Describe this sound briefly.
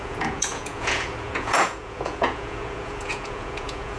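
Pliers and other hand tools clinking and clattering on a steel workbench as they are picked up and set down, in scattered knocks.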